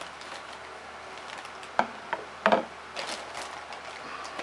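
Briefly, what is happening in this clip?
Clear plastic parts bag crinkling and rustling as it is cut open with a blade.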